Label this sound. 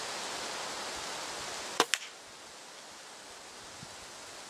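airgun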